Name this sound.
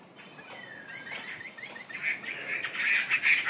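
songbird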